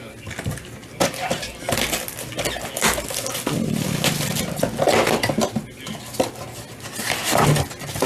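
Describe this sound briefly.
Trading-card packaging being torn open and handled with gloved hands: irregular bursts of cardboard and wrapper tearing, crinkling and rustling.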